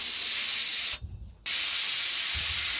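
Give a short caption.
Abrasive blast gun in a sandblasting cabinet spraying compressed air and grit onto small metal typewriter parts: a loud, steady hiss that cuts out briefly a few times as the trigger is released.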